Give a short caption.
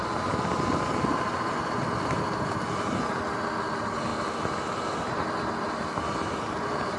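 Sur-Ron X electric dirt bike riding off-road: the electric motor whines over a rough rumble.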